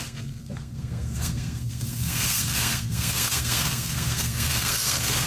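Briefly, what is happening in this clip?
A soaked, soapy sponge squeezed and wrung by hand over a metal basin: wet squelching and crackling foam, with water trickling and pouring back into the basin.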